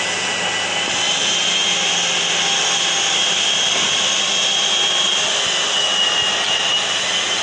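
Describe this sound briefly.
Lattice-boom crane running steadily under load as it hoists a shipping container: a constant engine-and-winch drone with a low hum and a high whine that wavers slightly in pitch.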